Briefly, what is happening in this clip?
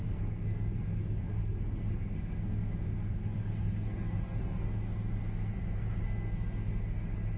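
Helicopter in flight heard from inside the cabin: a loud, steady low drone of the rotor and engine, with thin high engine whine tones running over it.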